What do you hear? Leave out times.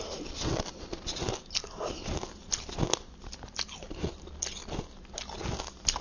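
Close-up crunching and chewing of mouthfuls of crushed ice dessert, a dense run of crisp, irregular crackles as the ice is bitten and ground between the teeth.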